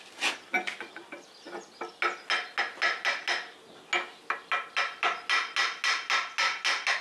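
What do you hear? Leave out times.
Hammer tapping on the camshaft of a D115 tractor engine as it is driven into new camshaft bushings in the block: a few separate sharp metallic strikes.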